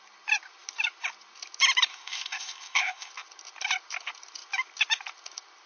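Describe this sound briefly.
Plastic pieces of a Lingyun speedcube, fitted with Lubix torpedoes, clicking and snapping into place as the cube is reassembled by hand.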